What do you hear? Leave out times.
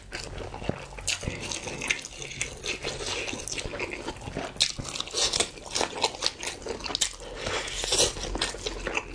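Close-miked eating: crunchy bites and chewing of sauce-coated fried chicken and spicy stir-fried ramen noodles, a dense run of crisp crackles and wet mouth sounds.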